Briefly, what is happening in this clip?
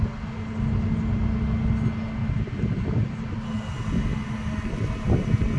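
Flatbed tow truck's engine running steadily with a constant low hum, powering the tilted bed and winch while a car is loaded onto it.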